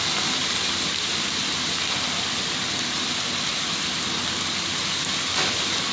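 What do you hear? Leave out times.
Sliced spring onions sizzling steadily in hot oil in a non-stick wok.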